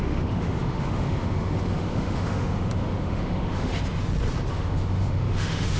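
Urban street ambience: a steady low rumble of road traffic, with a brief louder hiss near the end.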